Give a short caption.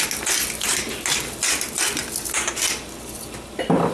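Quick, regular scraping strokes in a stainless stockpot of crushed tomato sauce as salt and pepper are worked in.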